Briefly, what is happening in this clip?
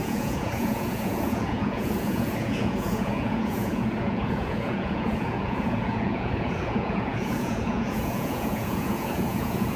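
Kita-Osaka Kyuko 8000 series subway train standing or creeping at an underground platform: a steady hum and rumble with no sudden events.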